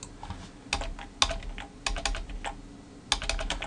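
Computer keyboard keys clicking in two short clusters, about a second in and again near the end, as a block of code is copied and pasted several times, over a steady low hum.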